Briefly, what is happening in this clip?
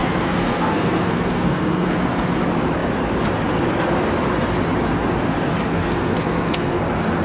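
Steady street traffic noise.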